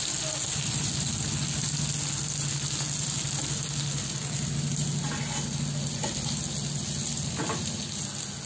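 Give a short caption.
Rava-coated ridge gourd slices sizzling steadily in shallow oil in a nonstick frying pan, with a few light taps of the fork and spatula as they are lifted out.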